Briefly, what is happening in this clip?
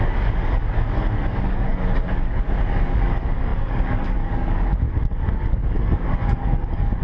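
Porsche 944 race car's four-cylinder engine heard from inside the cockpit at racing speed, under heavy road and wind noise.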